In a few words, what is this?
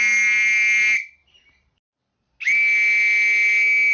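whistle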